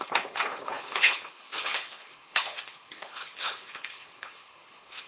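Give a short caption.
A large paper poster sheet being folded up by hand.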